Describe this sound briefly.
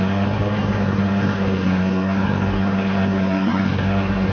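Kubota BX23S sub-compact tractor's three-cylinder diesel engine running steadily while the tractor works its front loader, the engine note shifting several times as throttle and load change.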